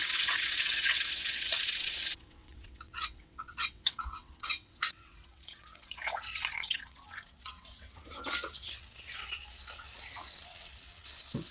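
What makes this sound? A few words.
frying egg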